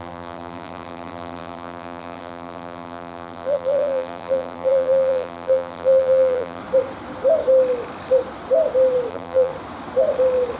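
Eurasian collared dove cooing: starting about three seconds in, its three-note coo is repeated over and over in a steady rhythm, each phrase a low, slightly falling note.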